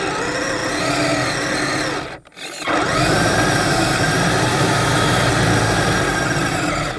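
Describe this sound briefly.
Kyosho Blizzard RC snowcat with upgraded electric motors and metal tracks, driving and pushing snow with its plow blade: a steady motor whine over a rough running noise, cutting out briefly several times as it stops and starts again.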